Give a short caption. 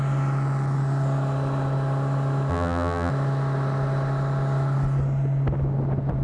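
A 115-horsepower outboard motor running hard at planing speed, a steady engine drone under the rush of wind and water past the boat.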